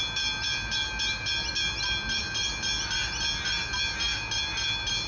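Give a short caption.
Railway level crossing warning bell ringing rapidly and continuously while the boom gates are down, the signal that a train is approaching. Road and engine rumble sits low underneath.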